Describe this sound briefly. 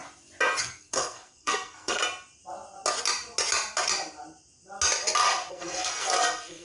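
Metal spoon scraping and clinking against a metal cooking pot and ceramic bowls as food is dished out, in irregular clinks and scrapes.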